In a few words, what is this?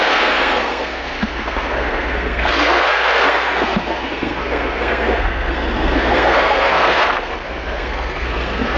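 waves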